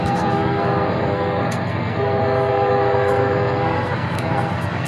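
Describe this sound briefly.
Approaching locomotive's multi-chime air horn sounding a chord in repeated long blasts for the grade crossing, the last one held on, over a steady low rumble of the engine.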